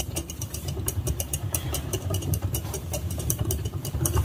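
Regalia Genesis Beyblade spinning on its sharp tip across a plastic stadium floor, with faint, rapid, irregular ticking. The tip stays out: the top's Reboot driver is not switching modes.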